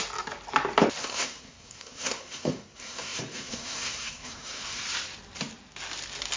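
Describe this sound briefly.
Irregular rustling, rubbing and scraping noises in short separate bursts.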